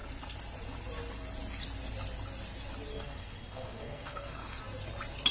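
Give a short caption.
A puri deep-frying in a steel kadai, in oil not yet fully hot.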